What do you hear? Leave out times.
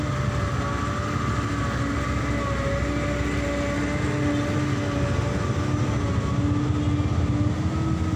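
Engines of slow-moving, jammed traffic running steadily.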